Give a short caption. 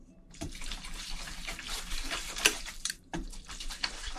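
Chopsticks mixing cold naengmyeon noodles and red spicy sauce through the broth in a stainless steel bowl: a steady wet stirring noise.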